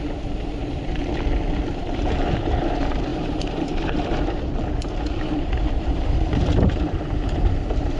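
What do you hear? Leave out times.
Mountain bike descending a dirt trail: wind rushing over the microphone and tyres rolling on dirt, with clicks and rattles from the bike over bumps.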